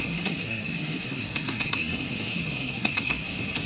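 Insects chirping, quick clusters of clicks over a steady high drone, with a faint steady low rumble underneath.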